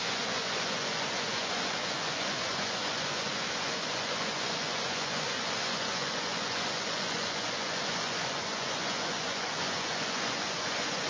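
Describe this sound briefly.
Floodwater rushing: a loud, steady, unbroken sound of fast-flowing water.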